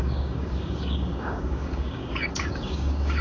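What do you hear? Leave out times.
Red domestic hens clucking and giving short, soft calls off and on.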